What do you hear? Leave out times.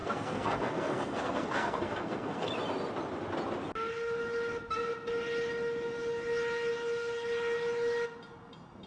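Steam locomotive W22, a Beyer, Peacock W-class 4-8-2, working a passenger train: its rapid exhaust chuffs and the running of the carriages grow steadily louder as it approaches.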